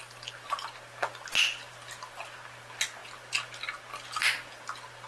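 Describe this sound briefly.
Gum chewing close to the microphone: small wet clicks and smacks from the mouth.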